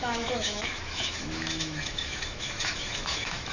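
Metal spoon and spatula scraping and clinking against a steel pan in quick, uneven strokes, stirring a thick besan-and-ghee mixture as it cooks.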